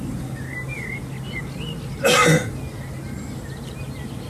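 A single short cough, two quick bursts close together, a little over two seconds in, over a low steady background hum.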